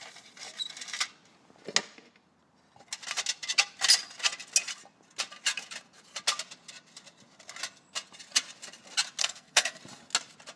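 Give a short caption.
Thin dimpled sheet-metal reflector being worked loose by hand from a halogen floodlight's metal housing: a string of sharp clicks, taps and light rattles.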